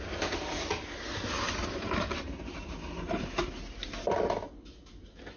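A corrugated cardboard mailer box opened by hand: the lid scraping and flexing, with paper and cards rustling inside and a few small clicks. A louder single knock of the box comes about three-quarters of the way through.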